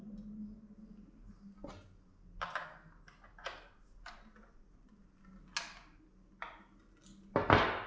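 Clicks and clacks from the mechanism of an 1830s Kuchenreuter bellows airgun as it is cocked and readied, spaced irregularly about a second apart. A heavier clack with a short ringing tail comes near the end and is the loudest.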